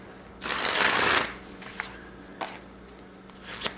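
A Theory11 Union deck of playing cards springing from hand to hand: one quick riffling burst of about a second, followed by a few light clicks as the deck is squared.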